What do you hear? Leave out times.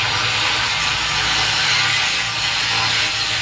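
Handheld angle grinder running against the steel of an iron gate, a loud steady grinding whine.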